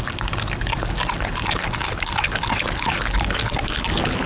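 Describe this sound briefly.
Australian Kelpie chewing and crunching raw meat and bone right at the microphone: wet chewing with irregular sharp cracks.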